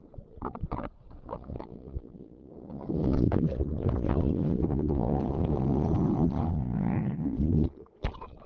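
Seawater sloshing and splashing against a GoPro in the shorebreak. About three seconds in, a loud churning rush of breaking surf and whitewash rolls over the camera for about five seconds, then cuts off suddenly.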